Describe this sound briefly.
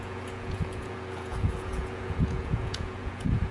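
Small plastic clicks and dull handling knocks from fingers working a ribbon cable into its connector inside a compact camera body, over a steady low hum.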